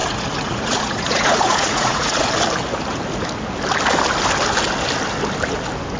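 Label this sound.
swimming splashes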